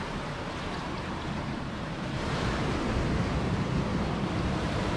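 Ocean surf breaking and foam washing up over the sand between rocks, the wash swelling louder about halfway through.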